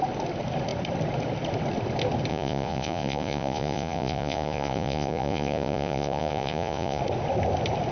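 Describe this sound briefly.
Muffled underwater water noise: a steady low rush of moving seawater, with faint scattered clicks now and then.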